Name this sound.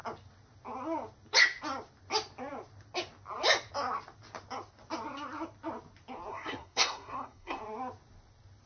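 dog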